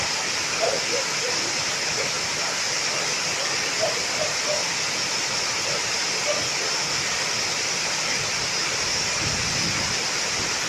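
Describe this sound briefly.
A small village stream pouring over a low concrete weir.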